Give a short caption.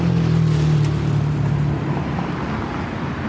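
Low, steady engine rumble of road traffic and distant jet noise.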